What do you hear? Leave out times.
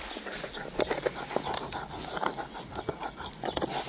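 Alaskan Malamute panting close up.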